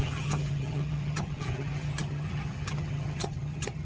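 A heavy cleaver chopping into the husk of a young green coconut on a wooden block: about eight sharp chops at uneven spacing. Under the chops runs a steady low rumble.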